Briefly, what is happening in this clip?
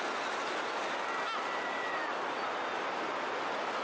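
A flock of birds calling, many rapid overlapping calls in two bouts.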